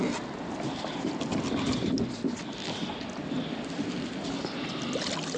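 Irregular knocks and clunks with some rustling from gear handled in a boat while magnet fishing, bunched from about half a second to two and a half seconds in, then quieter handling noise.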